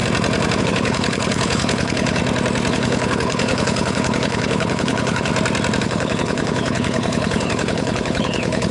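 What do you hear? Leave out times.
Kubota two-wheel walking tractor's single-cylinder diesel engine running steadily under load with a fast, even beat as it ploughs through wet paddy mud.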